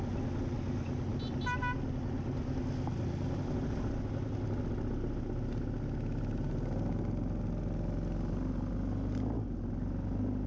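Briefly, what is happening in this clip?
Motor vehicle engine running in steady city traffic.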